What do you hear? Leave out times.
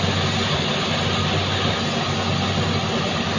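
Kubota combine harvester running steadily while it cuts standing corn, its engine noise with an even low pulsing throb.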